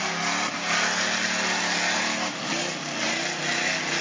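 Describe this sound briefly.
Lifted Chevy pickup's 350 V8 running hard under load as its tractor tires churn through deep mud, engine pitch rising and falling.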